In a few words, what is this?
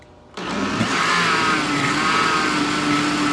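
blender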